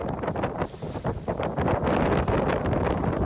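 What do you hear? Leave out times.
Strong wind buffeting the microphone in gusts, over the rush of water along the hull of a sailing yacht moving fast under sail.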